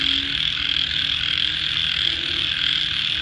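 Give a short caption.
A frog chorus calling at night.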